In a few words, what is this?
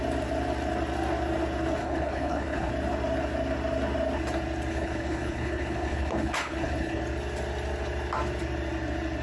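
meat grinder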